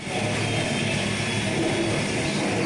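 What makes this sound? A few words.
simmering curry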